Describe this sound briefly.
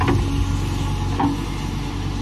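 JCB 3DX backhoe loader's diesel engine running steadily.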